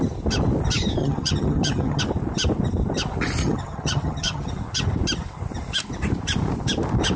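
Prairie dogs in a colony calling: short, sharp chirps repeated about three times a second.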